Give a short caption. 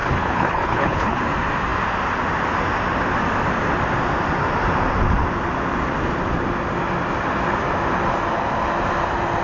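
Boeing 777-200ER's twin turbofan engines running at low taxi thrust, a steady rumble with a steady whine over it as the airliner rolls along the taxiway.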